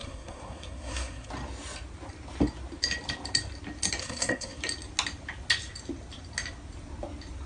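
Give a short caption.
Small ceramic cup and dishes set down on a desk with light knocks and clicks.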